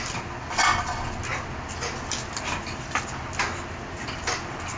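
Pit Bull–Boxer mix dog at play on a concrete deck: one sharp knock about a second in, then scattered light clicks as its claws strike the concrete.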